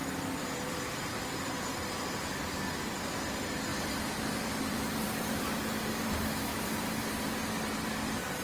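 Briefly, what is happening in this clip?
TCM horizontal hydraulic baler running: a steady machine drone with a few faint steady tones held underneath it.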